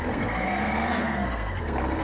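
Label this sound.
car engine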